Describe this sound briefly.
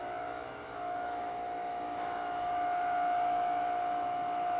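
Bench grinder running with a cloth plastic-polishing wheel buffing a plastic panel: a steady whine that swells a little as the panel is pressed on.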